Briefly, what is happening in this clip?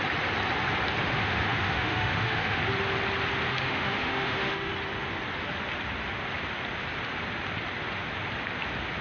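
Steady rain falling on leaves and a wet paved path, a dense even hiss.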